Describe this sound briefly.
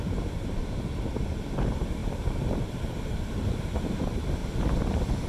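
Wind buffeting the microphone over the steady rumble of ocean surf breaking on the beach.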